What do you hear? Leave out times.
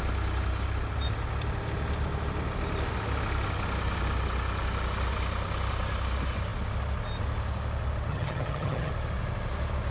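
Ford 3000's 2.9-litre three-cylinder diesel engine running steadily at close range.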